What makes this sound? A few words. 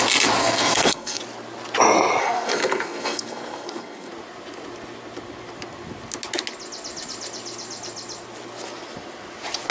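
hand tools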